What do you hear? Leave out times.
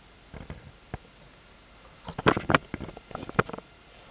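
Handling noise: irregular clicks, knocks and rustling as hands and a handheld camera move about a glass terrarium, coming in bunches.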